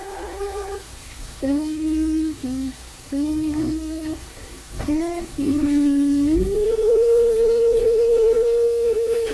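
A young voice humming a wordless tune on a voice-memo recording: short held notes with little slides between them, then one long steady note through most of the second half.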